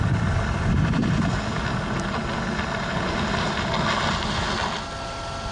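Wind buffeting the microphone in a low rumble that eases off after the first couple of seconds, with water sloshing as an African elephant wades and drinks in a waterhole; a short spell of splashing about three and a half to five seconds in, then everything drops to a faint steady hum.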